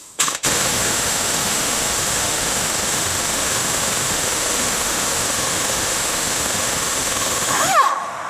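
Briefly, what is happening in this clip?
Pneumatic impact wrench hammering as it spins out threadlocked brake caliper bracket bolts: a few short bursts.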